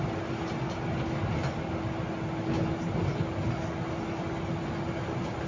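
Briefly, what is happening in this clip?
Cabin noise of a Solaris Urbino 18 III articulated city bus under way on a wet road: a steady drone from the drivetrain and tyres.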